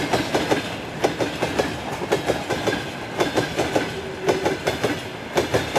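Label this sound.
freight train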